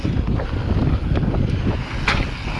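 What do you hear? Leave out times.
Wind buffeting the microphone of a mountain bike's on-board camera as the bike rolls and rattles over a dirt trail.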